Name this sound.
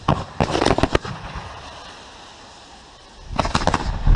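fireworks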